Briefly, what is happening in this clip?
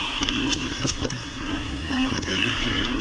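Motocross bike's engine at high revs, its pitch wavering up and down as the throttle is worked around the track.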